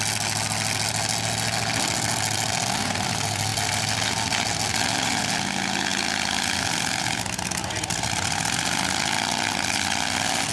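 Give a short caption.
Demolition derby cars' engines running and revving, their pitch rising and falling throughout.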